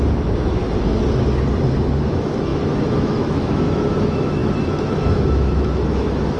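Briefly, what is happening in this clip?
Roller coaster train rolling slowly through its covered station: a steady mechanical rumble with a low hum underneath.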